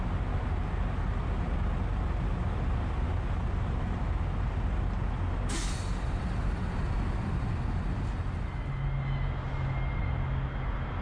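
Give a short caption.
Semi-truck's diesel engine idling with a steady low rumble.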